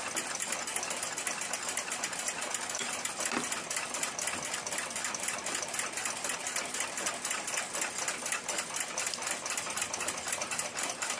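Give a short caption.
Rapid, steady mechanical ticking, like a watch movement running.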